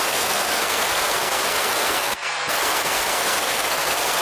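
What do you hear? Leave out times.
Steady, loud FM receiver static hiss from an Icom ID-5100 tuned to the PO-101 satellite's 70 cm FM downlink while no station is transmitting.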